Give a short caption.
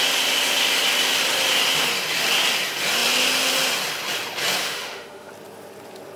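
Small electric mini chopper with a motor head on a glass jar, running steadily as it purees basil and oil into pesto.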